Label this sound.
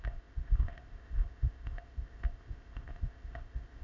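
footsteps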